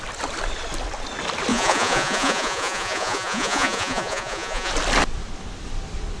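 Mylar emergency sleeping bag crinkling and crackling as it is handled, a dense rustle of small crackles that stops abruptly about five seconds in.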